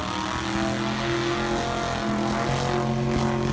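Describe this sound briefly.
Gasser drag car doing a burnout: its engine is held steady at high revs while the rear tyres spin and smoke.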